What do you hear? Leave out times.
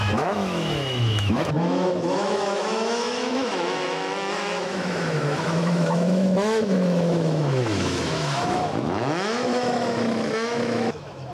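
Rally car engines revving hard, the pitch climbing and dropping sharply again and again through gear changes and lifts, one car after another.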